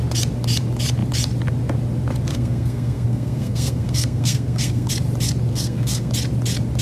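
Small nail buffer block rubbed back and forth across a mannequin hand's fingernails, a quick scratchy swishing at about three to four strokes a second, with a pause of about two seconds near the middle. A steady low hum runs underneath.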